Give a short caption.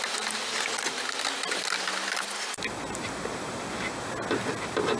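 Small metal hand tools clicking, rattling and scraping against the plastic cabin-filter housing and dashboard trim, in many short irregular clicks.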